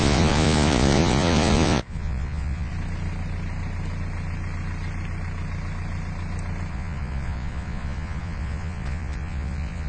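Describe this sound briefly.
Brown flash-flood water rushing over rocks in a swollen stream, a loud, even rush.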